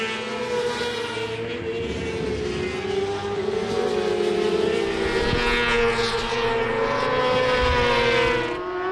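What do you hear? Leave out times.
Racing motorcycle engines running at high revs as bikes pass on a circuit, the note rising and falling in pitch and swelling and fading with each pass.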